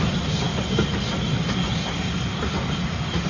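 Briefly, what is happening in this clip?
A train of passenger coaches rolling past on the rails: a steady low rumble of the wheels.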